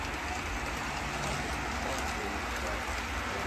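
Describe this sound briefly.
HO-scale Rapido Dash 8-40CM model diesel locomotive running along the layout track, a steady hiss of wheels and motor.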